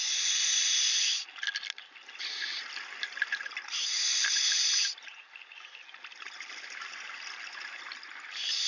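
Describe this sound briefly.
A scuba diver breathing through an open-circuit regulator underwater.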